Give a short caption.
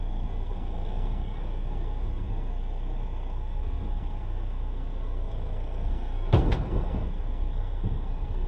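Kioti RX7320 tractor's diesel engine running steadily as the tractor creeps up onto a steel tilt trailer.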